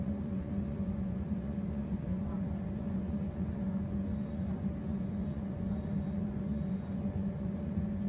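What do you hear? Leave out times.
Cabin noise inside a MAN Lion's City city bus: a steady low engine hum.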